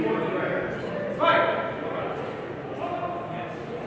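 Voices echoing in a large hall, with one louder voiced call about one and a half seconds in.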